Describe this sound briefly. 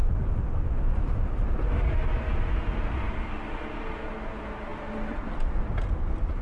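Wind buffeting the bike-mounted camera's microphone while riding, a loud, steady low rumble.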